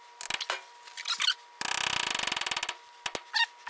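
A hatchet pounding metal wedges into the top of an axe handle: scattered knocks, then a fast run of sharp strikes about two seconds in. Short high squeaky chirps come in between.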